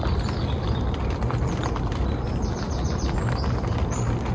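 Small birds chirping in short quick runs of high notes, loudest around the middle and near the end, over a low steady rumble.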